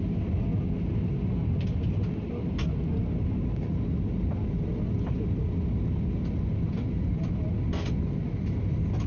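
Airliner cabin noise during the descent to land: a steady, loud rumble of engines and rushing air, with a few faint clicks.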